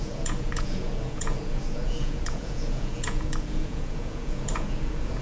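Computer mouse button clicking, about eight sharp clicks at irregular intervals while the transform handles are dragged to resize an image, over a faint low room hum.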